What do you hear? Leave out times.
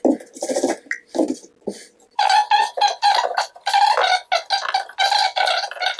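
A few soft knocks.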